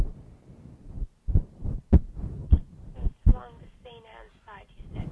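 A string of dull, heavy thumps close to the microphone, about half a second to a second apart, then a voice heard through a telephone line from about three seconds in.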